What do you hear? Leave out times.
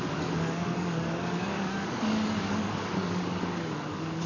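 A motor running steadily, its hum shifting up and down a little in pitch, over a constant background rumble like road traffic.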